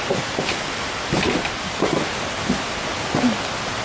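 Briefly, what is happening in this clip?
Steady rushing noise of rain and running stream water.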